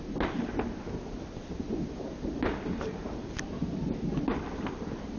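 Firework bangs going off in the distance: three sharp loud cracks about two seconds apart, with fainter pops between them.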